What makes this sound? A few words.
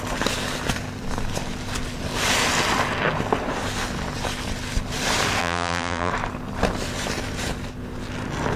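sponge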